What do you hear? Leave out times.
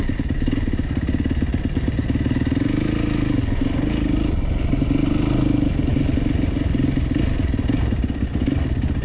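Single-cylinder four-stroke dirt bike engine running under load on an off-road ride.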